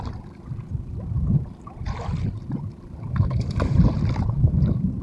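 A hooked skipjack tuna splashing at the surface beside a boat's hull as it is hauled in on a handline, in short splashes about two seconds in and again from about three and a half to four and a half seconds. Under it is a steady low rumble of wind on the microphone.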